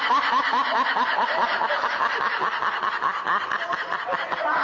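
A person snickering: a fast string of short, repeated laughs.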